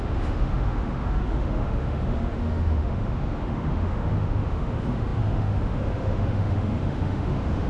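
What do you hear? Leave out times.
Downtown street traffic: vehicle engines running and passing over a steady low rumble, with engine pitch rising a few times.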